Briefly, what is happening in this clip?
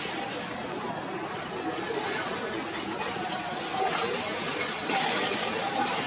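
Forest ambience: a steady high-pitched insect drone over an even hiss.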